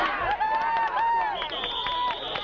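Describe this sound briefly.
Sideline spectators shouting and cheering, many voices overlapping.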